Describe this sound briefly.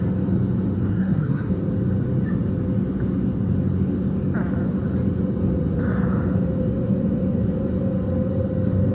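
Steady low rumble and hum of outdoor background noise, with a few faint brief sounds over it.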